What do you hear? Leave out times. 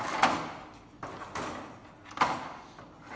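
Metal queen excluder grids scraping and sliding against each other as one is moved on the stack.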